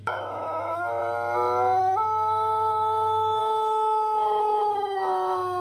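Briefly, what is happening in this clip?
Pelung rooster crowing.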